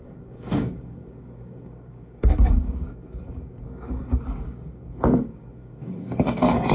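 Kitchenware handled on a countertop: a ceramic mug and a bottle of iced coffee set down, with a heavy knock about two and a half seconds in, a sharper one about five seconds in, and a short clatter near the end.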